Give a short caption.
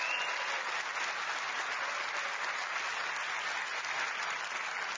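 Large arena audience applauding and cheering.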